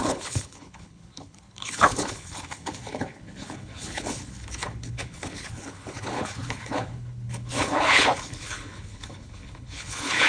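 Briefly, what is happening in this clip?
Pages of a paint-with-water colouring book being leafed through quickly: soft paper rustles and swishes with small taps.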